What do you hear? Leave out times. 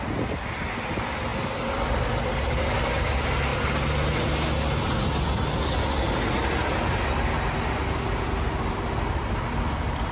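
Loaded log truck's diesel engine idling steadily at the roadside, with road traffic noise.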